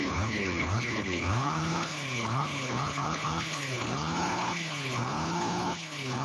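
Komatsu brush cutter's two-stroke engine being revved over and over, its pitch rising and falling back a little more than once a second, then dropping towards idle near the end.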